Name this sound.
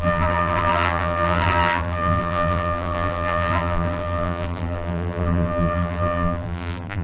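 bicycle brakes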